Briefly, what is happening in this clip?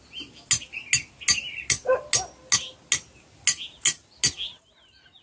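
Tent pegs being hammered into hard, dry ground with a stone.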